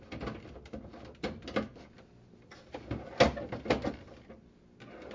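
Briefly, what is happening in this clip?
KitchenAid refrigerator's plastic crisper drawer being pushed in and moved on its metal slide rails, giving a string of light plastic clicks and knocks over a soft sliding rub.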